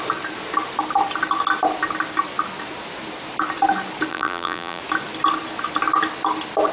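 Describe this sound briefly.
Water dripping and splashing in small, irregular drops, over a faint steady hum.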